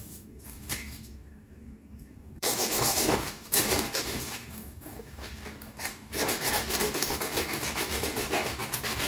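Sandpaper rubbed by hand over an inflatable dinghy's tube, scuffing the area inside a taped outline to prepare it for a glued patch. The scratching starts suddenly about two and a half seconds in, eases off briefly in the middle, then runs on in quick back-and-forth strokes.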